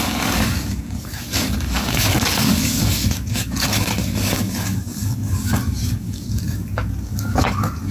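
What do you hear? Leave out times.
Paper instruction manual being handled and its pages turned.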